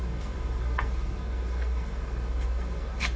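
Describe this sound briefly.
Light food-prep handling noises.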